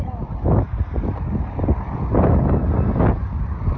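Wind rumbling on the microphone, with children's short voices and exclamations coming through in bursts, loudest a little past halfway.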